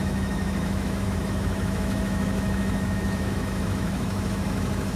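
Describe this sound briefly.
Helicopter in flight: steady engine and rotor noise.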